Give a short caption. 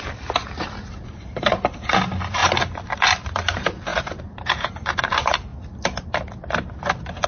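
Clicks, taps and scrapes of a screwdriver and plastic parts as the guard over the chute drive motor is screwed back on.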